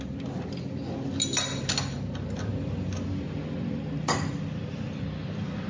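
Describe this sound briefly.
Metal tools and parts clinking and knocking a handful of times.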